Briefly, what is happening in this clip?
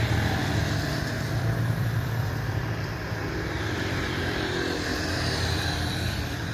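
Boeing 777-300ER's twin GE90-115B turbofan engines running at takeoff thrust as the airliner accelerates down the runway.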